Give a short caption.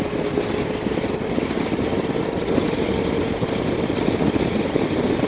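Motorcycle cruising at a steady road speed, its engine running under wind and road noise at a helmet-mounted microphone.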